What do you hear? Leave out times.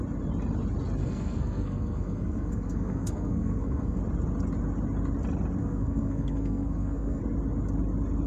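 Car engine and tyre noise heard from inside the cabin while driving: a steady low rumble with an engine drone.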